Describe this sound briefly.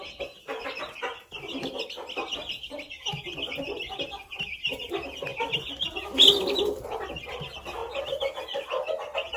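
Young chickens peeping and clucking.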